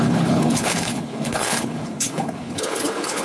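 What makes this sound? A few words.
metal parts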